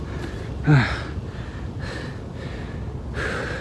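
A man breathing hard, worn out partway through a long set of push-ups: a short voiced gasp that falls in pitch about a second in, then a long breath near the end.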